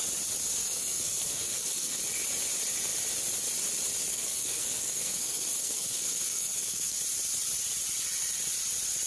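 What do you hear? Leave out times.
Band sawmill running, its blade cutting teak with a steady high-pitched squeal.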